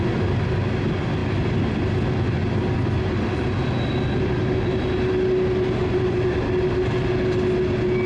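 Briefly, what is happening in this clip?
Norfolk Southern coal train's hopper cars rolling around a tight curve.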